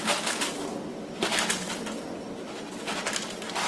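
Dry rolled oats pouring from a cardboard box into a plastic bowl, a light rattling patter that thins out about half a second in. Near the end the cardboard box rustles as it is handled.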